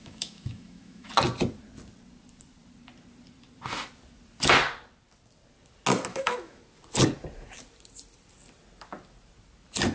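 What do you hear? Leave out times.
Thick peppermint bark boba slime being poked and pressed by fingers.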